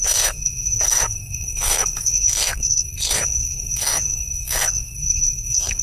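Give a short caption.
Steady high-pitched insect trilling.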